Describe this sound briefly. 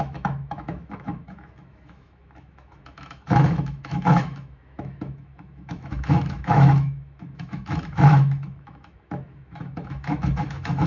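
Handsaw cutting through a thin wooden strip in a plastic miter box.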